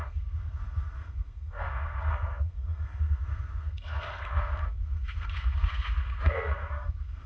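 Wind rumbling on an action camera's microphone, with short rushing noises about every two seconds.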